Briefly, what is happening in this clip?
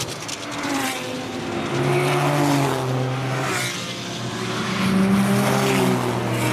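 Race car engines revving up and changing gear again and again, the engine note climbing and dropping back with each shift, with cars passing by.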